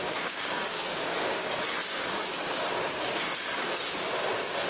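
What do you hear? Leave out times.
Automatic horizontal pouch-packing machine running.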